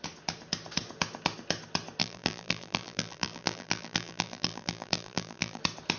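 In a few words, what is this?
vacuum engine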